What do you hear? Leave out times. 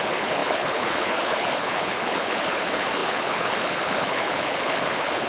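Rushing water of a bush stream or small waterfall.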